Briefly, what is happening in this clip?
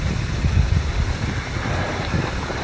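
Uneven low rumble of wind and handling on a handheld camera's microphone while walking, with a couple of faint clicks.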